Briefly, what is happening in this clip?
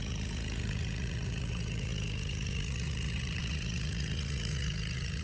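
Corvair-based air-cooled flat-six aircraft engine cranked on the starter, catching at once and settling into a steady idle with the propeller turning.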